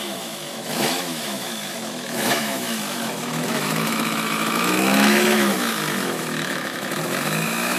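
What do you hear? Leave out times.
Revolver 70 model airplane's engine running as it taxis on the ground.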